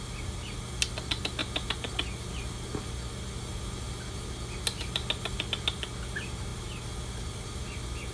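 Cotton Patch goose gosling peeping: three quick runs of short, high peeps, about eight to a run, with a few softer single peeps in between.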